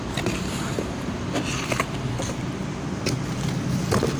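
Handling noise from a plastic toy doll house: scattered light clicks and taps, about six of them, over a steady low hum.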